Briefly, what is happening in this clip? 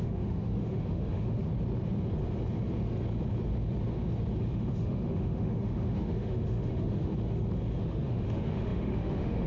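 Steady low rumble of an E2 series 1000 Shinkansen running at speed, heard inside the passenger cabin while the train passes through a tunnel.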